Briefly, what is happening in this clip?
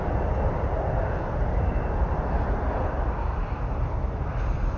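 Jet engines of a twin rear-engined regional jet rolling out on the runway after landing.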